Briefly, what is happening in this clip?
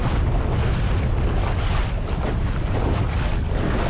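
Aluminium tinny running under outboard power across choppy water, with strong wind buffeting the microphone and water rushing past the hull.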